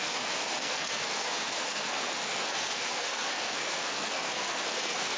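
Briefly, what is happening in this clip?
Whitewater of a river rapid rushing steadily and loudly.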